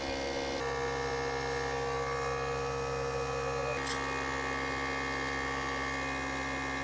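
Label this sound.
air compressor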